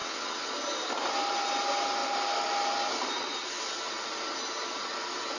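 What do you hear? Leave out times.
Steady hissing, whooshing running noise from a tube-processing machine and surrounding factory machinery, with faint steady hums throughout.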